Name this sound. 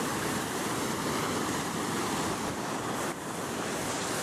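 waterfall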